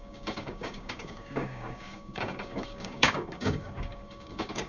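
Irregular clicks and knocks of hands and a tool working on a sailboat's inboard diesel engine while bleeding air out of its fuel system, with one sharper knock a little past three seconds in.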